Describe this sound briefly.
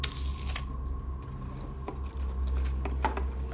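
A steady low hum with small objects being handled over it: scattered clicks, light knocks and brief rustles.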